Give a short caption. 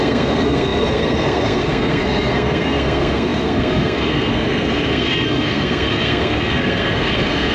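Boeing 727-200 freighter's three Pratt & Whitney JT8D-7B turbofans running at taxi power: a steady jet engine noise.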